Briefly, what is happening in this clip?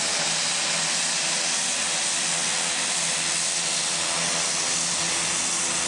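Dornier 228 twin-turboprop airplane with both engines running steadily at taxi power: a constant turbine hiss and propeller drone as it taxis and turns at the runway end to line up for take-off.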